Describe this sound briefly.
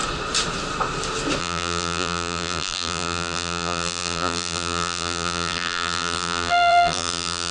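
Ambience inside a commuter train standing at a station with its doors open: steady background noise and scattered clicks and knocks.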